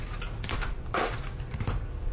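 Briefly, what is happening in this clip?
Gloved hands handling trading cards in hard clear plastic holders: a string of irregular sharp plastic clicks and clacks as holders are picked up, set down and swapped, over soft glove rustling.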